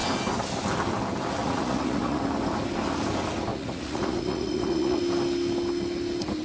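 Wind on the microphone and water rushing past a sailboat's hull under sail, a steady noisy wash. Steady low tones come in about one and a half seconds in and are joined by a higher one about halfway, with a single click near the end.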